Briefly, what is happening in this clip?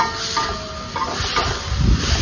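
Metal spatula stirring and scraping in a wok, with food sizzling in hot oil.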